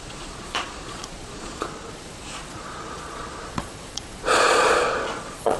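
Handling noise from a handheld camcorder being moved: a few sharp clicks, then a loud rush of noise lasting under a second about halfway through, and another short one near the end.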